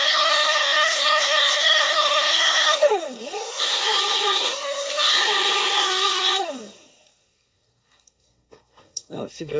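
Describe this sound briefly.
Air-powered cut-off tool with a small abrasive disc grinding the bottom off the pivot rivet of a car vent window. It gives a high, steady whine with loud air hiss.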